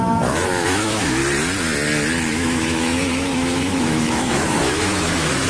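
Motocross dirt bike engines revving hard, loud and steady, their pitch rising and falling over and over as the throttle opens and closes during the race.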